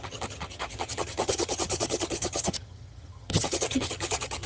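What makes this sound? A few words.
pencil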